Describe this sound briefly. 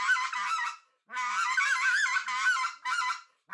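Redbone 'Black Gold' hand-made goose call blown in quick runs of honks and clucks, in about eight bursts with short pauses between them. It is tuned lower than the high-pitched model, with a raspier sound.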